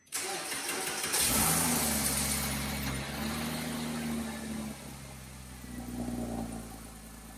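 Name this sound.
car engine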